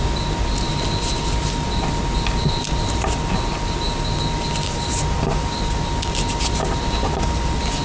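Fingers crumbling and pressing lumps of dyed cornstarch: soft crackling with a few sharper squeaky crunches, four of them standing out in the middle and latter part. A faint steady tone and a faint pulsing high chirp run underneath.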